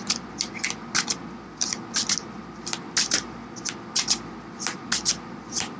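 A deck of tarot cards being shuffled by hand: faint, irregular snaps and short slides of the cards, about three a second.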